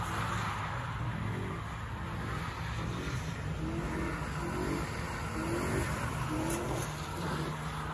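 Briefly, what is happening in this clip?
Pickup truck doing donuts: its engine held at high revs while the tyres spin and squeal on the asphalt, throwing up thick tyre smoke.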